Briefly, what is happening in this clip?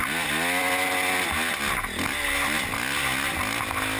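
A 450 four-stroke dirt bike engine revving up and down as the bike is ridden along a rutted dirt trail, its pitch rising and falling again and again.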